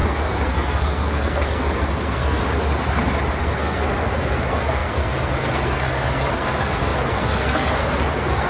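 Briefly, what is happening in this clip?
River water flowing past bankside rocks, a steady rushing wash.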